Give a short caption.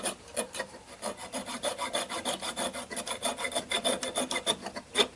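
Coping saw cutting with quick, even back-and-forth strokes through the protruding end of a wooden hammer handle and its yellow pine wedge, trimming them off flush with a ball-peen hammer head.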